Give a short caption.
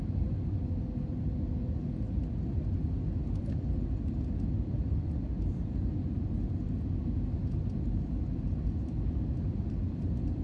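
Steady cabin rumble of an Airbus A320neo on final approach, its CFM LEAP-1A engines and the airflow over the airframe heard from a window seat over the wing, with a faint steady hum.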